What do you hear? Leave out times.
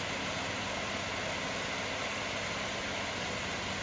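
Valtra S352 tractor's six-cylinder diesel running steadily at high revs under heavy load, driving a Valentini Demonio 2000 forestry tiller whose rotor churns through soil and roots.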